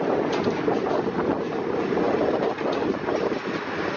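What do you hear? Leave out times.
Rail track-laying machine at work: a steady heavy mechanical din with frequent sharp metallic clanks and knocks.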